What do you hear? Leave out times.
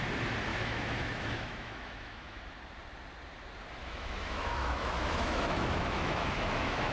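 Tokaido Shinkansen trains passing through the station at speed.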